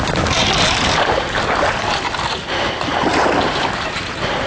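Wind rushing over the microphone with water splashing against the hull of a bass boat on choppy water.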